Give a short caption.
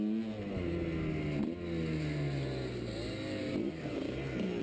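1982 Frigerio-Puch 250's two-stroke single-cylinder engine, heard close from a camera on the bike, revving hard under load. Its pitch climbs and drops back over and over as the rider works the throttle and shifts gears over rough ground.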